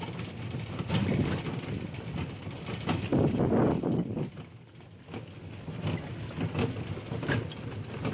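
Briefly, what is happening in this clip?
Horse-drawn phaeton carriage in motion: a continuous rattling and clattering of the carriage and its wheels over the road, with irregular knocks throughout.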